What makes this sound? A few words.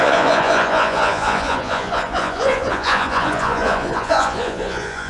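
audience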